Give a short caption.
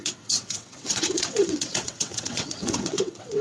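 Domestic pigeons cooing, a few low wavering coos, over a scatter of sharp clicks and taps.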